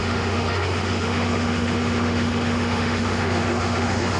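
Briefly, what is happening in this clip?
John Deere 5090 tractor's diesel engine idling steadily at low revs, just under 1000 rpm.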